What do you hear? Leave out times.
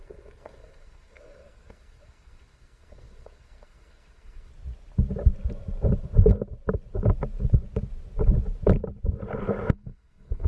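Water sloshing and gurgling around a waterproof action camera held half in and half out of the water, with scattered sharp knocks and splashes.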